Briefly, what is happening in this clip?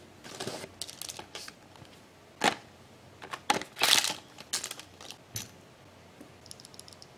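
Unboxing handling noises: a cardboard gift box is knocked and set down, and a keyboard's plastic bag crinkles, with scattered knocks and rustles.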